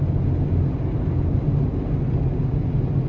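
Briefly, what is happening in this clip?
A car driving on city roads.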